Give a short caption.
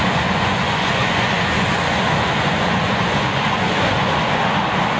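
English Electric Lightning F6's two Rolls-Royce Avon turbojets running loud and steady while the jet stands still on the runway: a constant jet roar.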